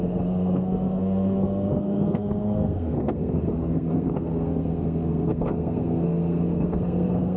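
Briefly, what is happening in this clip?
Big-bike motorcycle engine running on the road, its pitch climbing slowly as it gathers speed.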